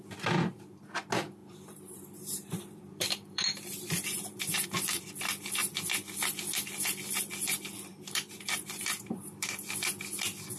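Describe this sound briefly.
Kitchen utensils clinking and knocking against a stainless steel bowl.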